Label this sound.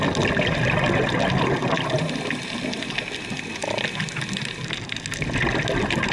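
scuba bubbles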